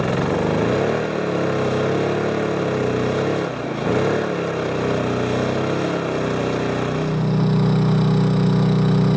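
Honda EU2000i inverter generator's small single-cylinder four-stroke engine running just after a cold start, powering a plugged-in electric space heater. Its engine speed wavers up and down, then a louder steady note sets in about seven seconds in.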